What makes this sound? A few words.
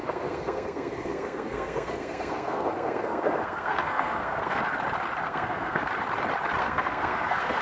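wind noise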